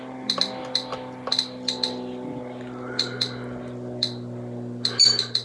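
GQ GMC-500+ Geiger counter clicking at irregular intervals, one tick per detected count, as uranium ore held against it raises the count rate. The ticks come closer together near the end, over a steady low hum.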